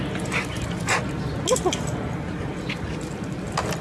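Dog whimpering, giving a few short high whines about a second or so in, with sharp clicks, the loudest one among the whines.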